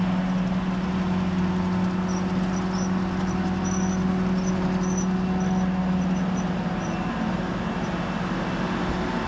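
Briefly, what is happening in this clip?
A Claas Jaguar 950 self-propelled forage harvester chopping grass, its engine and chopping drum running under load with a steady hum, together with the Fendt tractor pulling the silage wagon alongside.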